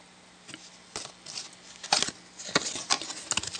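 Trading cards being handled and shuffled in the hands: a scattered series of light clicks and flicks as the cards are swapped, starting after a short quiet moment.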